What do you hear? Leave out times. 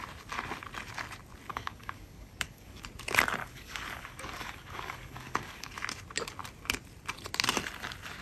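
Thin white chalk blocks being snapped and crumbled by hand into a bowl. Scattered crisp cracks come first.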